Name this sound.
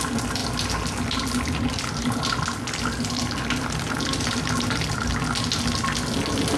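shower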